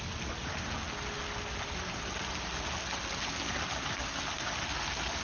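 Fountain jets splashing into a stone basin: a steady rush of falling water, growing slightly louder over the few seconds.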